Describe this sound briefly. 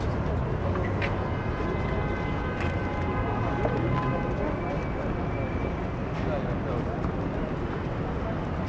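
Steady outdoor background noise with a low rumble and indistinct voices of people around.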